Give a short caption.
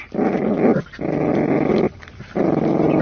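Puppies crying.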